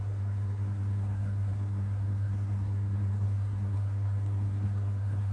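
Steady low electrical hum on the microphone, with a series of faint computer-mouse clicks, many in quick pairs, as items are picked in a list.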